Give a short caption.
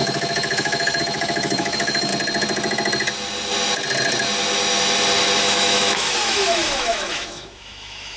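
Mini lathe taking an interrupted cut on a cast flywheel rim: the tool knocks rapidly against the high spots each turn because the rim is not yet a true circle, over a steady motor whine.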